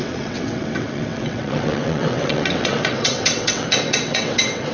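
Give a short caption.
Claw hammer tapping a black end cap into the open end of a square steel tube on an engine test stand.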